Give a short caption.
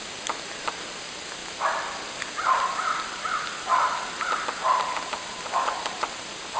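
Woodpecker tapping at tree bark in light, irregular taps.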